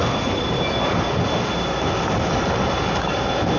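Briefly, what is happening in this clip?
Steam locomotive New Hope Valley #17 pulling a train, heard from a car riding behind it: continuous rumble and rattle of the moving train with irregular knocks and a thin steady high tone.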